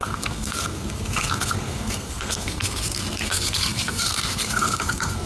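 Dog gnawing and chewing on a plastic toothbrush: irregular scratchy clicks and scrapes of teeth and bristles.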